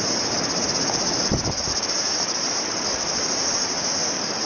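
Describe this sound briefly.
Steady high-pitched chorus of cicadas, over a rushing noise.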